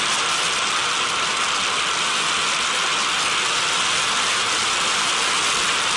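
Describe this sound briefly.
A steady, even rushing noise that does not change, strongest in the upper-middle range and light in the bass.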